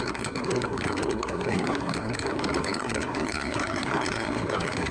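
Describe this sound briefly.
Bicycle tyres rolling over a dirt and gravel road: a steady crunching noise with a low hum underneath and frequent sharp clicks.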